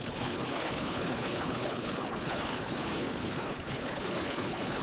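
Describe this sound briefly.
Heavy downpour pelting a car's roof and windshield, a loud, steady rush of rain.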